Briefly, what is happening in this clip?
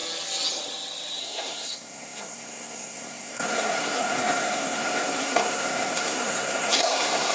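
Woodworking machines running in a string of short workshop clips, each with a steady motor hum and the noise of boards being sawn and handled.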